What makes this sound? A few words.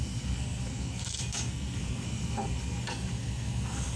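pencil writing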